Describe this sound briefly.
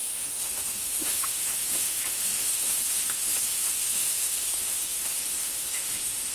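Chopped garlic sizzling steadily as it fries in oil rendered from chicken in a pan, with a few light clicks of a utensil stirring against the pan.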